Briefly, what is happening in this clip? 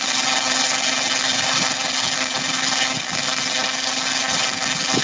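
Tesla coil running, its spark discharges making a loud, steady crackling buzz.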